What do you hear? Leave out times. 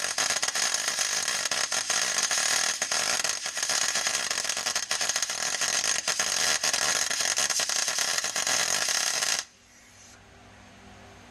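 Eastwood electric arc welder laying a weld bead on a rear axle tube.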